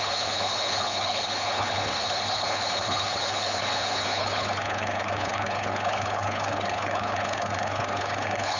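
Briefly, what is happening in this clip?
Metal lathe running with a steady hum while a radius-turning attachment swings the cutter around a ball being turned.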